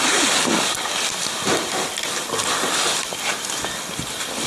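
Light handling noises as plastic baler twine is wrapped around a snowmobile's primary clutch: soft rustling with scattered small clicks. The engine is not running.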